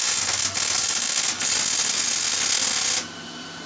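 Wire-feed (MIG) welder arc crackling steadily as steel frame tubing is welded, with two short breaks, cutting off about three seconds in.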